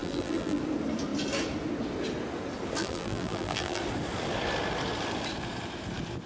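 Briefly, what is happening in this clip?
A tram running away along the street.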